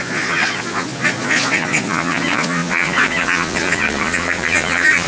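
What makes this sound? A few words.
duck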